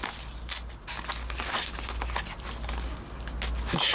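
Knives being handled: a knife pushed into its sheath and another drawn out of a stiff black sheath, with rustling, scattered clicks and light knocks. There is a louder scraping rustle near the end as the blade comes out.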